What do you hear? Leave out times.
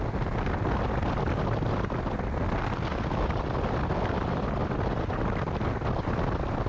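Wind rushing over the microphone of a motorcycle-mounted camera at road speed, with the motorcycle's engine running steadily underneath.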